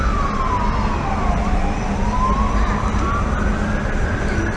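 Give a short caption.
Emergency vehicle siren.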